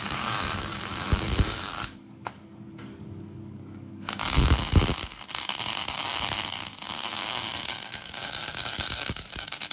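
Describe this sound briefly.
Wire-feed welder arc crackling as welds are laid on a steel truck frame, in three long runs with short pauses between.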